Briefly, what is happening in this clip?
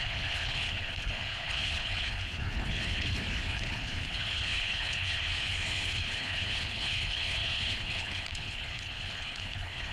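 Skis sliding on snow: a steady crackly hiss that swells and eases in stretches as the skier turns, over a low wind rumble on the microphone.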